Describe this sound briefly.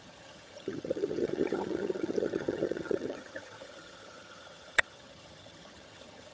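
Scuba diver breathing through a regulator underwater.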